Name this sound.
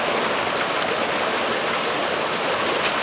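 ambient noise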